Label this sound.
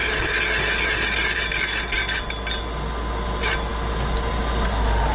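boring head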